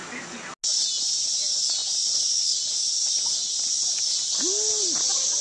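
Murmur of voices indoors for about a second, then an abrupt cut to a loud, steady, high-pitched outdoor chorus of insects.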